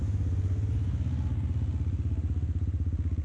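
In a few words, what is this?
ATV engine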